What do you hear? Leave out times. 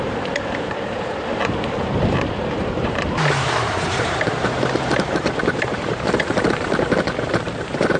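Riding noise of a bicycle heard through an action camera: wind rushing over the microphone with constant crackling rattle.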